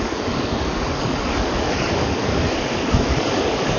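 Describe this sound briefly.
Ocean surf breaking and washing up a sandy beach, with wind buffeting the microphone in a low rumble.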